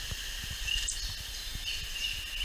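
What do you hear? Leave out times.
Small birds chirping and calling from a bird video playing through laptop speakers: scattered short chirps and whistles.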